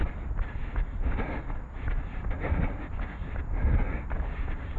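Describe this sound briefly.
A runner's footfalls in a steady rhythm, picked up by a head-mounted camera, over a low rumble on the microphone.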